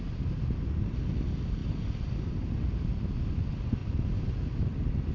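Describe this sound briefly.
2018 Triumph Bonneville T120's 1200 cc parallel-twin running steadily at cruising speed, mixed with wind rushing over the microphone.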